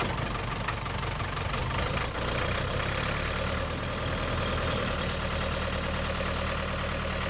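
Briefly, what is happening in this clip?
The Ford diesel engine of a 1996 Ford 555D backhoe running steadily, its note shifting a few times.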